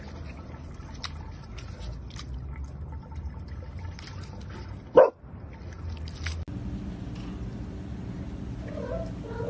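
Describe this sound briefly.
A dog playing at a fountain's water jet.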